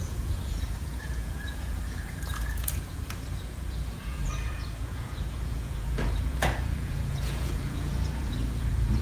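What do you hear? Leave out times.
A few sharp clicks and knocks of small bowls and a steel pot being handled while cooking, over a steady low rumble, with faint bird chirps in the background.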